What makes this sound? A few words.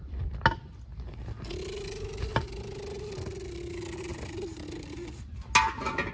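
ladle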